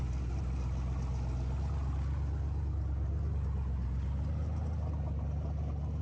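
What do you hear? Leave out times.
Twin-turbo 4x4 Silverado pickup's engine idling loudly and steadily close by, with a deep, even low rumble and no revving.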